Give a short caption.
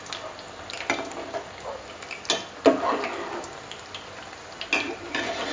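Spinach pakodas sizzling as they deep-fry in hot oil, with a metal slotted spoon stirring them and knocking against the pan a few times.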